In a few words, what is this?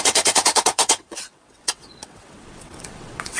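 hammer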